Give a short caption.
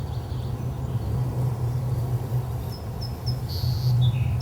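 Outdoor ambience.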